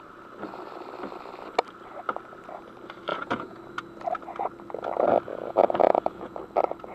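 Suzuki Jimny driving over a rough track, heard from inside: a steady engine drone under many irregular knocks and rattles, which grow busier and louder from about four and a half seconds in.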